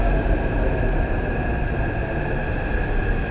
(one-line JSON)
{"title": "Qizhang Station, Xindian District, New Taipei City - Platform", "date": "2012-06-28 16:30:00", "description": "in the Qizhang Station Platform, Zoom H4n+ Soundman OKM II", "latitude": "24.98", "longitude": "121.54", "altitude": "27", "timezone": "Asia/Taipei"}